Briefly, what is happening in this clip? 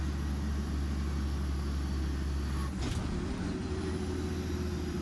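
Shacman F3000 dump truck's diesel engine running steadily under way, heard from inside the cab.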